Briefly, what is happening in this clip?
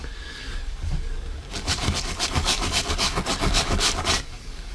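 Small wire brush scrubbing a metal carburetor part held in a cloth.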